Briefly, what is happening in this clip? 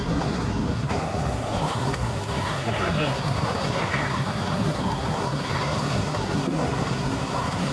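Inline skate wheels rolling over asphalt, a steady rumble, with wind buffeting the microphone.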